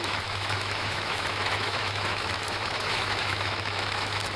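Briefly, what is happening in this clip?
Studio audience applauding, heard through the hiss and crackle of an old acetate disc recording with a steady low hum.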